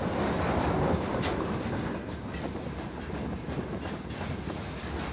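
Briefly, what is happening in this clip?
Freight train of covered boxcars rolling past close by.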